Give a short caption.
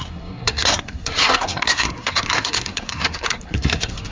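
Sailboat rigging hardware being handled: many small irregular metal clicks, clinks and rattles as the mast, its hinged step and the fittings are worked by hand.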